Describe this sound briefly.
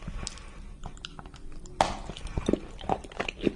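Close-miked biting and chewing of solid chocolate.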